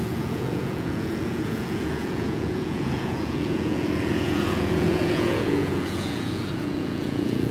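Road traffic: a steady low engine hum from vehicles on the street, with a couple of light clicks near the end.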